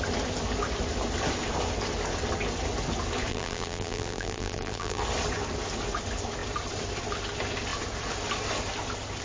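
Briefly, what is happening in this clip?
A wooden spoon stirring a thick egusi soup in a large pot: wet, sloppy stirring with scattered light knocks of the spoon against the pot, over a steady hiss.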